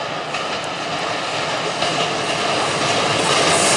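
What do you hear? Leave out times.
Passenger train hauled by a BDŽ class 44 electric locomotive passing close by.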